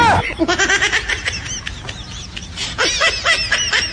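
A sudden loud burst at the start, then rapid high-pitched laughter, about four or five short ha's a second, running through the rest.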